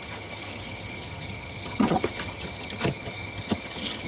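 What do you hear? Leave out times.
Metal box staples being pried out of a cardboard carton with pliers: irregular sharp clicks and snaps of metal on metal, with scraping and tearing of the cardboard.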